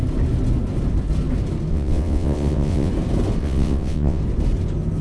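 Alstom tram running along its street track, heard from inside the passenger cabin: a loud, steady low rumble of the wheels on the rails and the running gear.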